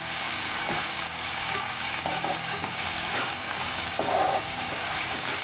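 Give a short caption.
Dried prawns sizzling in hot oil in a metal pan, the sizzle setting in at once as they are tipped in. A metal spatula stirs them, scraping and tapping against the pan now and then.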